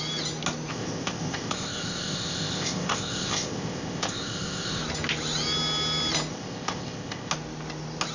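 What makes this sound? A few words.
RC car motor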